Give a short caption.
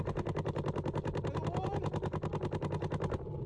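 Paintball marker firing long, rapid, evenly spaced strings of shots close to the microphone, most likely the player's own Planet Eclipse Oceans CS2 electropneumatic marker.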